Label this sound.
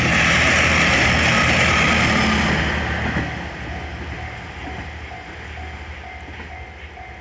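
railroad crossing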